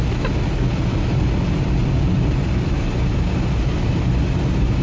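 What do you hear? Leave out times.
Engine and road rumble inside the cabin of a Soviet/Ukrainian-built car driving on a rough road.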